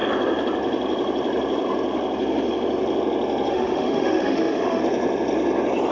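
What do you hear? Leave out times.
Komatsu D155A bulldozer's diesel engine running steadily under load as it pushes soil.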